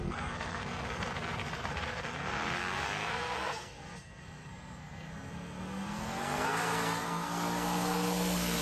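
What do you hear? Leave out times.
Twin-turbo engine of a first-generation Chevrolet Camaro drag car at full throttle on a drag-strip pass. Its pitch climbs in several long sweeps, each breaking off and starting low again.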